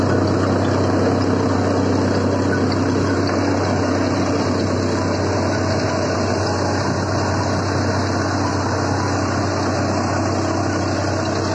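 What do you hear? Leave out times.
Heavy rotary snowblower truck working through deep snow: a steady engine drone under load with a dense rushing noise from the cutter and the thrown snow, unbroken throughout.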